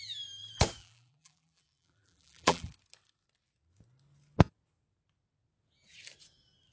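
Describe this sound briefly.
Machete chopping through the soft trunk of a young jonote tree.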